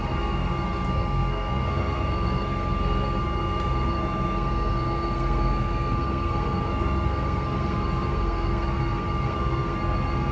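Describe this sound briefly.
Helicopter engine and rotor running, heard from inside the cabin.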